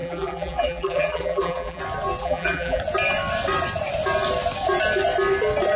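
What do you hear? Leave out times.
Bells worn by a large flock of grazing sheep, clanking and ringing in a continuous, overlapping jangle.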